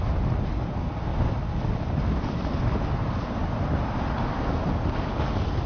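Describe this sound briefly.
Steady low rumble of road and wind noise from a car driving along a paved road, heard from inside the car.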